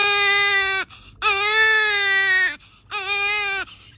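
A baby crying in three long, even wails, each a little over a second, with short pauses for breath between them.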